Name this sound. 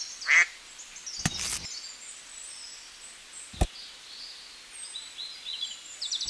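toy parts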